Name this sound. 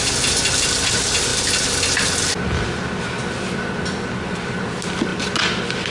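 whisking and frying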